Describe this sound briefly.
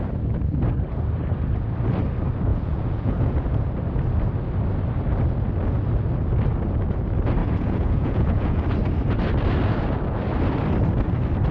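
Wind buffeting an action camera's microphone.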